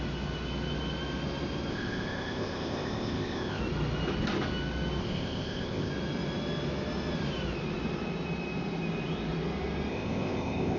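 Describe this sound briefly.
Noisy whine of the Voith DIWA 864.3 automatic gearbox of a MAN Lion's Classic city bus, heard inside the cabin over the hum of its MAN E2876 CNG engine. The whine climbs in pitch as the bus picks up speed and drops back several times with gear changes and slowing.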